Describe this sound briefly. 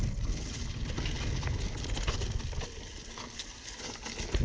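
Niner RKT9 RDO cross-country mountain bike ridden fast over a trail covered in dry leaves: tyres crackling through the leaves and the bike rattling over the ground, with wind rumbling on the camera microphone.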